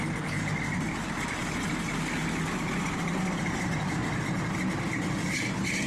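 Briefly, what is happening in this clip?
A 1966 Chevrolet Malibu's 327 cubic-inch V8 idling steadily through Flowmaster dual exhaust, with a slight lope from the cam working.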